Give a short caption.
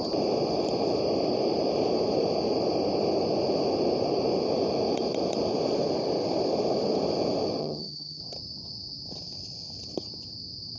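Portable camping gas stove burner hissing steadily under a pot of cooking noodles.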